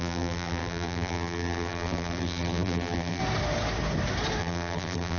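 Steady rumbling road and engine noise of a moving vehicle, heard from on board as it drives along.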